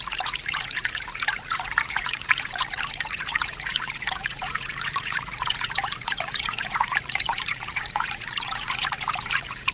Source-Seine, France - Seine stream
The Seine river is 777,6 km long. This is here the sound of the river when it's still a very small stream, flowing into the mint plants. The river is near to be impossible to see, as there's a lot of vegetation.
July 2017